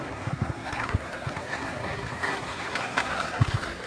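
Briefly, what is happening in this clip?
Plastic water bottle taped against a child's bicycle rear wheel, rattling on the turning spokes as a makeshift motorcycle noise.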